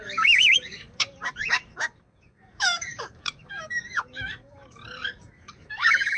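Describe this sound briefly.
Yellow Indian ringneck parakeet chattering: a run of short squawks, chirps and whistles.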